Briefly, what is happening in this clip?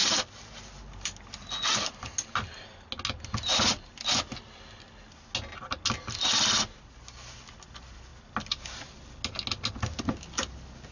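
Cordless drill-driver driving screws through a dome CCTV camera's mounting base into a wooden plank.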